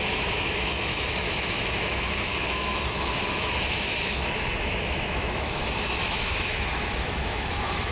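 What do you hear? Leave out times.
Aircraft engine noise: a steady rumble.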